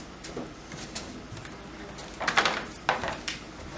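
A few short clicks and knocks from the sliding patio door's lock and keeper being worked, bunched about two and a half to three and a half seconds in and again near the end; the lock is not yet engaging.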